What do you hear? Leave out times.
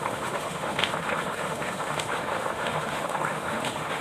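Chicken curry with fermented bamboo shoots boiling in an electric wok: a steady bubbling crackle.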